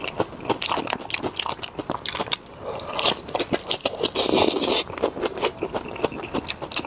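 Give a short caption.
Close-miked eating: wet chewing, sucking and lip-smacking as braised meat is bitten and pulled apart by hand, with a dense run of sticky clicks.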